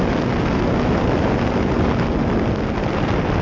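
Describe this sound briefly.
Wind rushing over the microphone of a Yamaha R1 sport bike at speed, with its inline-four engine note coming through.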